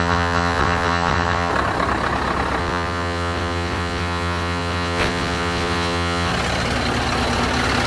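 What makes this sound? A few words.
truck engine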